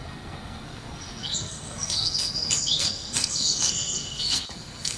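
Small birds chirping and singing: high, quick notes with short rising sweeps and a fast trill, starting about a second in, over a low steady background hiss.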